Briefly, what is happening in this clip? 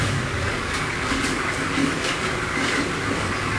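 Salted fish frying in hot oil in a wok: a steady sizzle with frequent crackling pops, and clinks of a wire spider strainer against the pan as the fish is lifted out.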